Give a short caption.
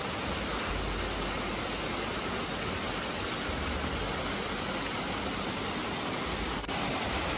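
Mountain waterfall, a tall narrow cascade plunging down a rock face onto boulders: a steady rush of falling water.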